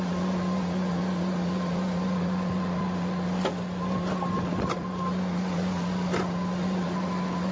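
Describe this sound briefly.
Komatsu hydraulic excavator running with a steady low drone and a thin high whine that comes and goes, broken by three sharp clanks.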